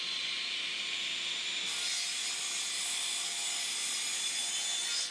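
Steady rushing hiss of a miter saw and its dust-collection airflow during a cut, brighter from about two seconds in and dropping away just before the end.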